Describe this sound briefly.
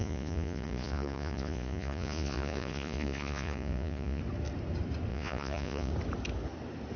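Water splashing and lapping over a steady low rumble.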